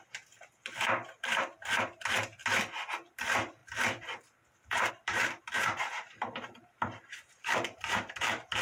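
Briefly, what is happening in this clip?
Chef's knife slicing green onions on a bamboo cutting board.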